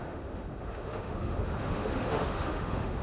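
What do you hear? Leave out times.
Wind buffeting the microphone over sea water washing against a concrete breakwater: a steady, even rush with no distinct events.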